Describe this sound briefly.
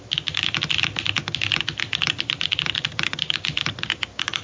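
Typing on an Akko ACR Top 40, a 40% acrylic top-mount mechanical keyboard with long-pole Akko V3 Cream Yellow Pro switches on a polycarbonate plate: a clean, clacky keystroke sound.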